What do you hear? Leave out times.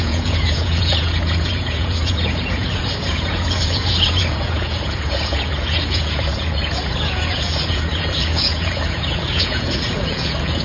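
Stream water running and trickling over rocks, with scattered short bird chirps.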